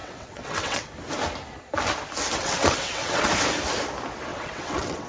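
Down blankets and an inflatable nylon sleeping pad rustling and crinkling as a person lies down on the pad and pulls the covers over himself. There are a few soft knocks, and the rustling is busiest in the middle.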